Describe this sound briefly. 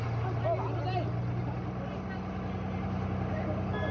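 Bus engine running as heard inside the cabin.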